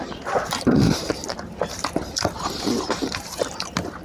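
Close-miked wet chewing and lip-smacking of a mouthful of oily mutton fat curry and rice, with many short clicky smacks and a single low thump about a second in.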